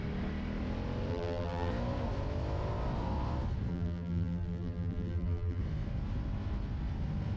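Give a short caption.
Ducati Diavel's L-twin engine pulling hard under acceleration.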